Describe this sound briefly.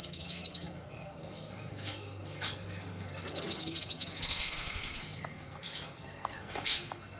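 Caged mantenan (a minivet) singing.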